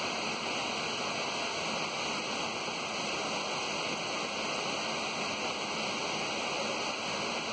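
Steady rushing of a waterfall: a loud, even hiss of falling water that does not change.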